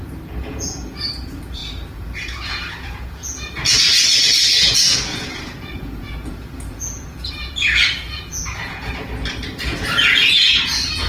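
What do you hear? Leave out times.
Pacific parrotlet giving harsh squawks and chirps in short irregular bursts.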